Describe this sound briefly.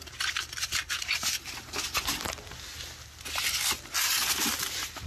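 Chinchilla moving about on a fabric floor among wooden chew toys: scattered small clicks, taps, scratches and rustles.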